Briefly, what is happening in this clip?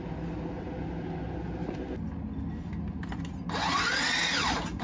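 Hand blender with a whisk attachment whipping egg whites into meringue in a glass bowl.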